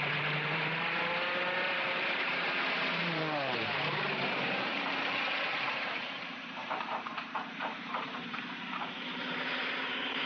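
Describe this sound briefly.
Propeller fighter planes flying past, the engine drone sweeping down in pitch with each pass.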